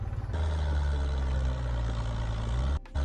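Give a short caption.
Deep tractor-engine rumble that revs up and down several times.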